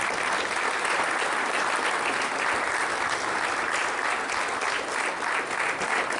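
Audience applauding, many hands clapping together; near the end the clapping begins to thin into more separate claps.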